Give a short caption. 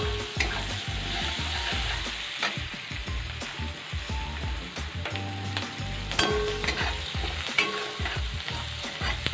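Sliced onions sizzling in hot oil in a metal karahi, stirred with a spatula that scrapes and knocks against the pan in frequent short clicks.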